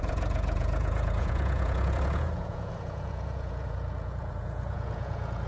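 Old tractor engine running steadily as the tractor drives across a grassy slope, getting a little quieter about two and a half seconds in.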